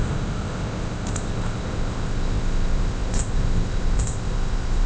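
Three computer mouse clicks, each a quick press-and-release pair, about a second in and twice more between three and four seconds in, over a steady low electrical hum.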